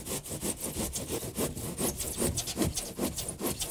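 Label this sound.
handsaw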